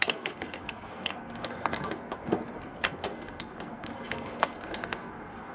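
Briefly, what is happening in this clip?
Irregular light clicks and knocks of a motorcycle's plastic left-hand switch gear being worked loose and handled on the handlebar clip-on.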